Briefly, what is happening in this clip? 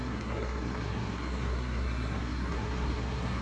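Self-propelled crop sprayer's diesel engine running steadily at idle, a loud, even hum.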